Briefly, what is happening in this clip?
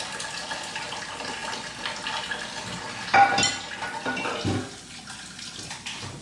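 Kitchen tap running into a sink while dishes are washed.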